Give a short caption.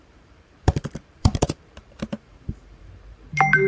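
Computer keyboard keys clicking as a short word is typed, in a few quick groups of taps.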